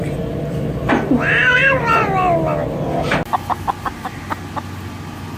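A cat gives one long, drawn-out meow whose pitch slides down toward its end. It is followed by a quick run of short clicks.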